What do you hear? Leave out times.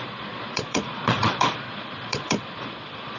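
Computer mouse clicking quietly.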